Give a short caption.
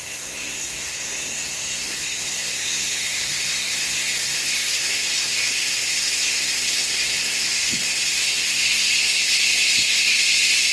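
Tropical forest insect chorus.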